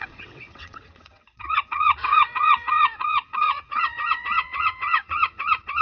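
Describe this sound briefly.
Herring gull giving its long call.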